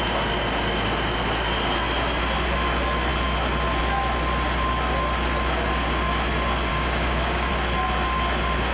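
Fire engine's engine running steadily at the scene, a loud, unbroken low rumble with a faint steady whine over it.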